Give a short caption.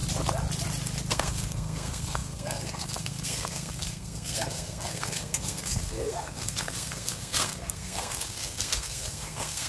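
Footsteps crunching through dry fallen leaves.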